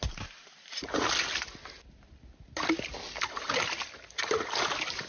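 Muddy water sloshing and splashing in irregular bursts as a shovel digs into a flooded, freshly cut drainage ditch.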